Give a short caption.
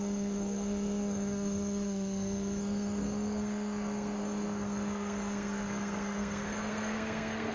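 Electric multicopter motors and propellers humming steadily in flight, with a high whine above the hum and a rushing wind noise on the microphone that swells and fades.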